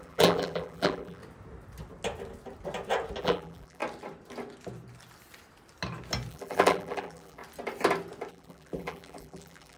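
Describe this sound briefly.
Irregular knocks, clicks and clatter of a portable propane camp stove being set up on a picnic table: its cover handled.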